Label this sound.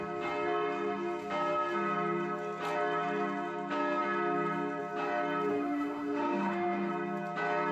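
church bell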